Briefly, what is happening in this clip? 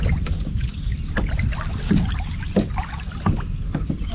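Wind rumbling on the microphone, with a spinning reel being cranked and a few sharp knocks and splashes as a small catfish is reeled to a kayak and lifted from the water.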